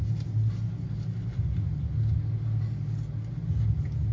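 Box fan running with a steady low hum, with a few faint light clicks from plastic wiring-harness connectors being handled and wiped.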